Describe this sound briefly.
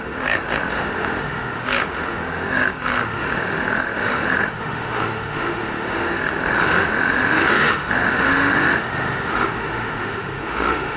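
Motorcycle engines revving and riding, their pitch rising and falling again and again.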